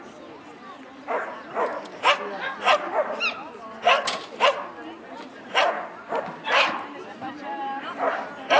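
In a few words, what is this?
dog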